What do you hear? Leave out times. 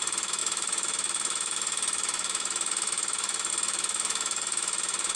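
Steady hiss and hum with a high whine, unchanging and without any separate events.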